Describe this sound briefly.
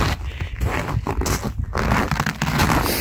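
Snow crunching in irregular steps and rustles, as of boots moving over a snow-covered roof.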